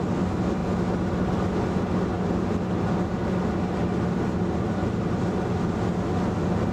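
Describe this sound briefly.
Steady road and tyre noise heard from inside a 2011 VW Tiguan's cabin at highway cruising speed, an even rush with a low hum underneath.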